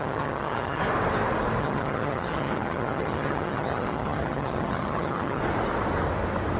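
Steady outdoor street ambience, a low even background noise, with a few faint bird chirps now and then.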